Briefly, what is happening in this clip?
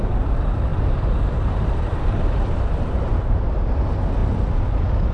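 A car being driven along a road, giving a steady low rumble of engine and tyre noise that holds level without any sudden sounds.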